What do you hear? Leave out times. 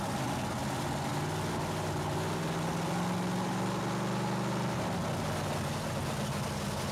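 Drag racing car's engine running loudly at a fire-up, idling steadily.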